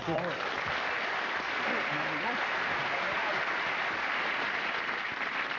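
Studio audience applauding steadily, with a few voices faintly over it near the start.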